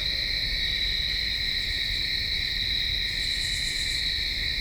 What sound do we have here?
Soundscapes > Nature
Mostly Crickets
Mostly Just Crickets at Night. Recorded with a ZOOM H6 and a Sennheiser MKE 600 Shotgun Microphone. Go Create!!!
Night, Atmosphere, Crickets, Ambience